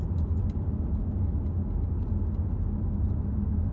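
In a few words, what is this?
car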